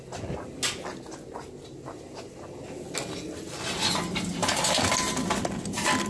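Lump charcoal clicking and clattering, getting denser and louder over the last couple of seconds as lit coals from a chimney starter are tipped onto unlit charcoal.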